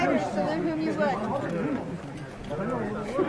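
Several people talking at once: background chatter of voices, with no clear blows landing.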